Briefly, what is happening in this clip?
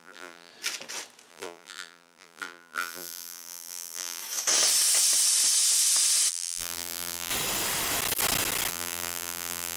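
Small clicks and scrapes of an awl poking at a Snap-on 20-gallon air compressor tank's drain hole.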